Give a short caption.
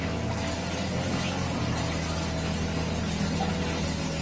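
Steady rushing noise over a low, steady hum, with no clear breaks.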